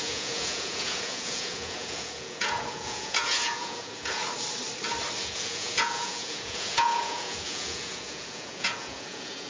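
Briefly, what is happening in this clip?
Food sizzling in a hot pan while a metal spatula stirs it, with a run of sharp ringing clinks as the spatula strikes the pan.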